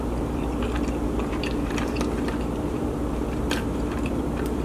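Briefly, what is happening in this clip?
Close-miked chewing of a mouthful of chicken wet burrito, soft and sparse.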